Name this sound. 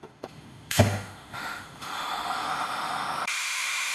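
frying food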